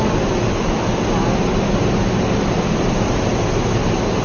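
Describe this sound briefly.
Double-decker diesel bus idling at close range: a steady engine rumble with a constant low hum, under the continuous noise of an enclosed bus terminus.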